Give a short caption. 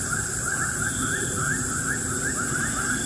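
Steady dusk chorus of small calling animals: a dense, unbroken trill of many rapid chirps.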